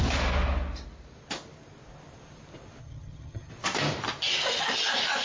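A prison cell door slammed shut: one loud bang with a deep boom that dies away over about a second, then a single sharp click. From about three and a half seconds in, two men are laughing.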